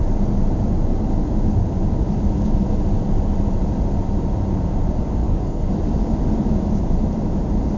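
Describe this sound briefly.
Car driving at a steady pace: a constant drone of engine and tyre-on-road noise.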